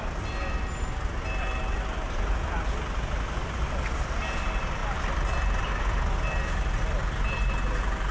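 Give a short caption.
Town street ambience: a steady rumble of car traffic.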